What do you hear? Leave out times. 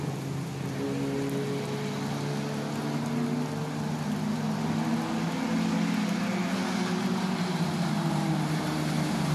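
Several small touring race cars passing at speed on a wet track, their engines revving and changing pitch as they go by, with tyre hiss and short lulls between passes.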